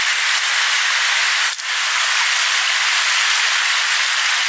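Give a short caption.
Steady rush of shallow river rapids running over rocks: an even, unbroken hiss of water.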